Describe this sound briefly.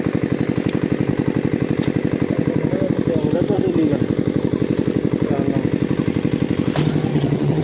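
A small engine running steadily at constant speed, with a fast even pulse.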